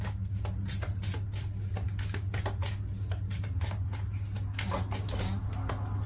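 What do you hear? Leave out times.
A deck of tarot cards being shuffled by hand, a continuous run of quick, light card-on-card flicks, with a steady low hum underneath.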